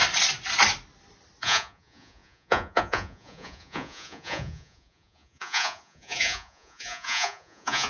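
Bricklayer's trowel scraping and tapping against bricks and mortar while a course of upright soldier bricks is set and straightened, in short irregular scrapes with brief pauses.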